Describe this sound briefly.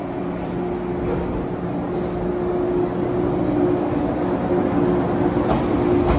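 Electric multiple-unit train running slowly alongside a station platform, its running noise growing steadily louder as it nears and passes.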